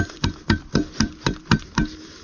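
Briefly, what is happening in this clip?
A tool hacking repeatedly at a wooden tree stump.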